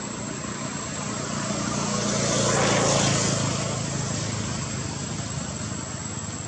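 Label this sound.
engine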